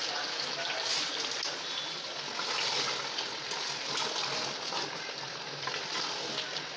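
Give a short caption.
Mutton and freshly added yogurt sizzling and bubbling in a large aluminium pot on the heat while being stirred. A couple of sharp clinks of the ladle against the pot.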